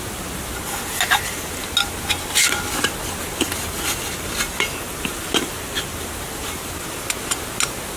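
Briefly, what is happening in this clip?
Metal camping cook pot, mug and lid clinking and tapping together as they are nested and packed into a mesh stuff sack, with some rustling. The knocks are small and irregular, about a dozen.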